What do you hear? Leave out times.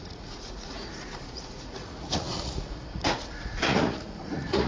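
A metal wheelbarrow being tipped into a steel mixer hopper.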